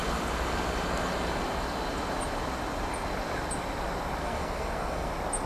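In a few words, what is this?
traffic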